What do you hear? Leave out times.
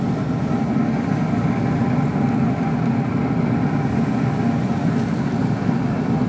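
Hot outdoor grill running with a steady low hum and a faint whine, unchanging throughout.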